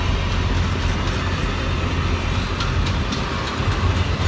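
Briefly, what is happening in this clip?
Office cars of a passenger-style train rolling past at close range: a steady rumble and rattle of steel wheels on the rails, with faint high wheel squeal.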